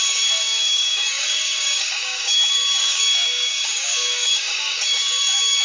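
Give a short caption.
CNC router milling aluminium with an end mill: the spindle runs with a steady high whine over a hiss of cutting, while the stepper motors' tones rise and fall as the axes sweep the cutter back and forth.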